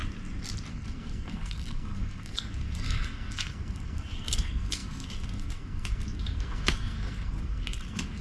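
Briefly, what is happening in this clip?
Chewing and mouth sounds of people eating, with many small scattered clicks.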